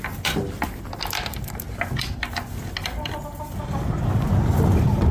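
Rustling and footsteps in straw on a barn floor, with scattered clicks and, now and then, a soft hen cluck. There is a loud thump near the end as the phone is swung round.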